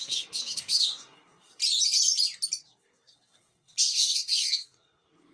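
Parrots screeching: three harsh, loud calls of about a second each, spaced a couple of seconds apart, and a short squawk near the end.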